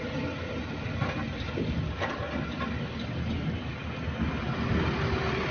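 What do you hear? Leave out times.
Diesel dump truck engines running as loaded trucks move off across the dirt, with an excavator working nearby; a steady, heavy mechanical noise.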